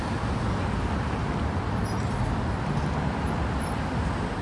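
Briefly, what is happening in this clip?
Steady city street traffic noise.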